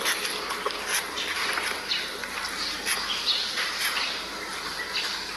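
A dog eating cooked rice from a plastic bowl: quick, wet chewing and licking, made up of a dense run of small clicks and smacks.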